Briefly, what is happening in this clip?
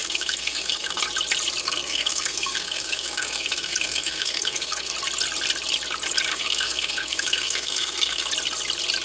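Steady trickling and splashing of aquarium water: a constant hiss full of tiny drips and bubbles, from the tank's water circulation.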